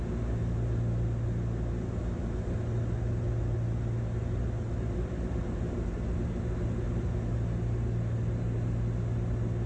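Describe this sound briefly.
Steady in-cabin drone of a Gulfstream IV-SP jet in cruise flight: a low, even hum with a few constant tones over a rush of airflow and engine noise.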